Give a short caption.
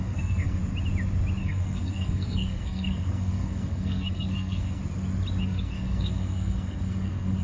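Outdoor ambience under a steady low mechanical hum.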